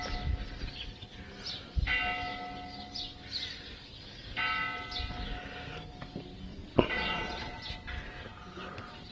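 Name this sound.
bell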